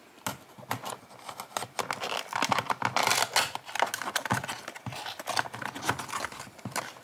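A small cardboard toy box being opened by hand: a craft knife slitting the seal, then the flaps pulled open and a plastic-wrapped insert handled. It is a quick run of clicks, scrapes and crinkles, busiest about two and a half seconds in.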